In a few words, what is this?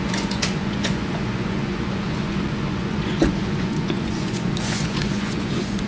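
cup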